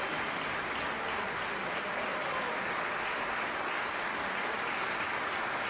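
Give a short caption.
Large concert-hall audience applauding steadily after an orchestral performance.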